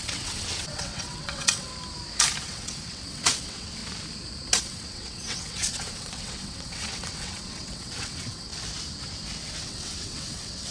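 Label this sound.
knife cutting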